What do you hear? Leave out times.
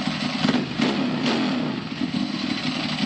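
Ducati Monster's V-twin engine running through a Termignoni exhaust at a steady idle.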